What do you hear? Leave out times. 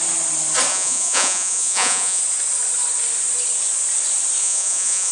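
Steady high-pitched shrill of summer insects.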